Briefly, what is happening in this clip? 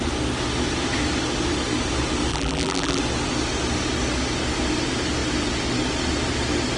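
Steady low machine hum with a background hiss.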